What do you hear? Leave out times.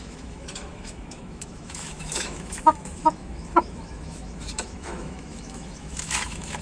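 Aseel cross chickens clucking softly.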